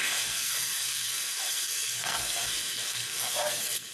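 Sliced onion, garlic and flour sizzling in hot oil and beef drippings in a nonstick skillet as the flour is worked in for a gravy, with a few sharp clicks; the sizzle drops away suddenly near the end.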